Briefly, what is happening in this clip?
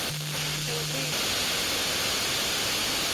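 Narrowband FM radio hiss from a weak, fading IDF low-band transmission on 34.175 MHz received by trans-equatorial propagation. A steady low hum of its 151.4 Hz CTCSS tone comes and goes, along with a faint woman's voice.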